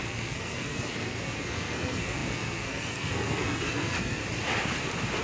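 Steady rushing noise of a fire hose spraying water, over the low rumble of a running engine, growing a little louder about three seconds in.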